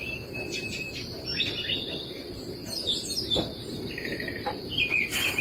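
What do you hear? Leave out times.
Songbirds singing and chirping in the early morning, faint.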